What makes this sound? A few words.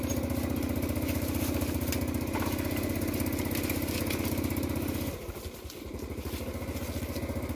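motorcycle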